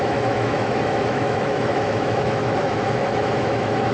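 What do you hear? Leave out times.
A steady mechanical hum, like a running fan or motor, with two sharp clicks.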